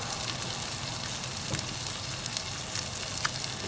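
Pieces of blue catfish sizzling quietly in butter in a cast iron skillet on its leftover heat after the burner has been turned off: a steady hiss with small scattered pops.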